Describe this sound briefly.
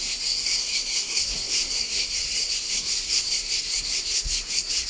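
Cicadas buzzing in a dense, steady chorus.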